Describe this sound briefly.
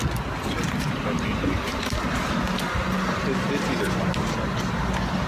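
Close-up chewing of a big sub sandwich, with a few sharp clicks.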